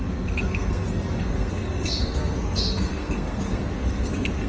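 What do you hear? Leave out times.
Small birds chirping in short repeated notes.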